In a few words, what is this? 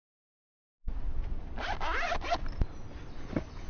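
zipper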